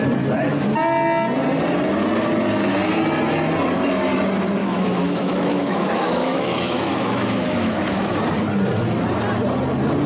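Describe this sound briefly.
Several modified race car engines (over 1800 cc class) revving hard and dropping back in overlapping waves as the cars accelerate and brake around a dirt track.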